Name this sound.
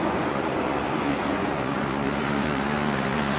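diesel locomotive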